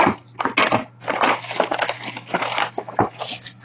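Shrink-wrap plastic on a sealed hockey card box being slit with a box cutter and torn away: a run of irregular crinkling and tearing noises that stops just before the end.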